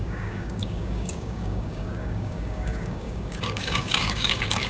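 A metal spoon stirring a thick yogurt-and-spice marinade in a clay bowl. After a quiet stretch, steady scraping and clicking against the bowl begins about three and a half seconds in.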